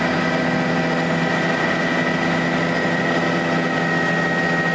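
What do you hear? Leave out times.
Tour helicopter's engine and rotors running steadily as it lifts off and climbs: a constant drone with a steady high whine.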